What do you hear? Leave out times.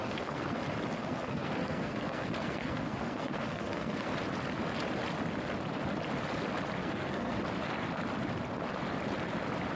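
Geothermal mud pots and gas vents bubbling and hissing: a steady rush dotted with many small pops.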